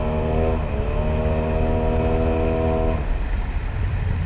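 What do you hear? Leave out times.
Outboard motor of a motorized dugout river canoe running.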